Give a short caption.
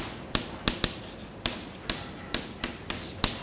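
Chalk writing on a chalkboard: an irregular run of sharp taps as the chalk strikes the board, with short scratchy strokes in between.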